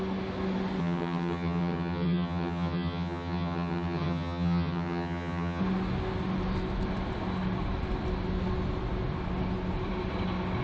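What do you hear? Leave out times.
Street traffic and a vintage W2-class electric tram moving along the road, heard as a steady rumble.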